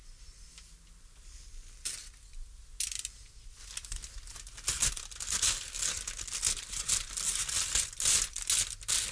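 A bag of barbecue charcoal being handled and rummaged through: crinkling, rustling and crackling. It is sparse at first and grows into a dense run of crackles from about three seconds in.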